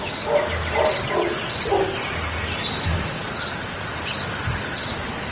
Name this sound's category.
Soundscapes > Nature